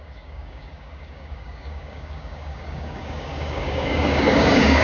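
Two-car KiHa 40 series diesel railcar train approaching: the rumble and wheel-on-rail noise build steadily and are loudest about four and a half seconds in, with a thin high ringing tone as it draws level.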